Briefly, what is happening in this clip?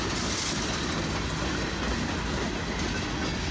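A GE ES44AH diesel locomotive, running as a mid-train distributed-power unit, passes close by.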